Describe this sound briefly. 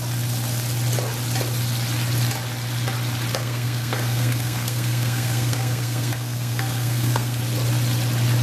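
Onions, garlic and canned sardines in tomato sauce sizzling as they fry in an aluminium pan.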